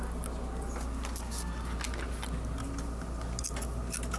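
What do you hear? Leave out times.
Handling noise on a handheld phone's microphone: scattered clicks and rubbing over a steady low rumble.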